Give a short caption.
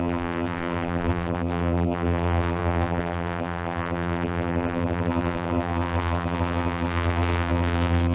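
Yamaha YZ450F single-cylinder four-stroke dirt bike engine under way, its pitch climbing and dropping back several times as the rider accelerates and shifts, over heavy wind rush on the microphone.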